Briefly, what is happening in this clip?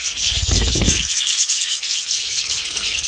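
A flock of budgerigars chattering and chirping while their beaks scrape and gnaw at a cuttlebone, a steady, busy rasping chatter.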